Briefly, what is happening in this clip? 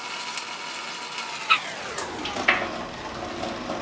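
Steady hiss of heavy rain.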